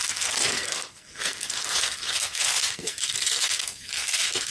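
Clear plastic protective film crinkling in irregular crackles as hands press and smooth it back down over a diamond painting canvas.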